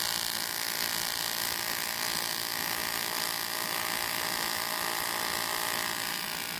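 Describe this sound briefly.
AC TIG welding arc on aluminium, a steady buzz.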